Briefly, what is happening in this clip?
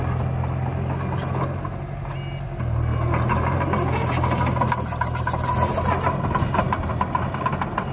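A work machine's engine running steadily.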